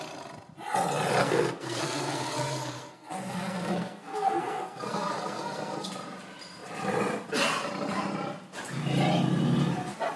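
A big cat, such as a tiger, roaring and growling over and over. Each call lasts a second or two, with short breaks in between.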